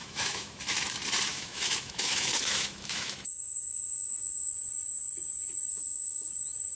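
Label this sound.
rustling leaves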